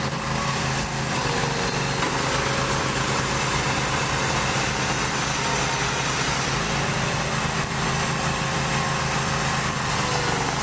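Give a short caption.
Small engine of a compressed earth block machine running steadily under load, with a steady whine over its hum.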